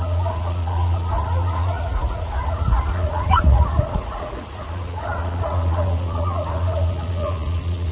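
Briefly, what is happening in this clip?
A pack of hunting hounds baying and yelping in the distance, a faint, steady chorus of overlapping calls as the dogs run a deer through the woods.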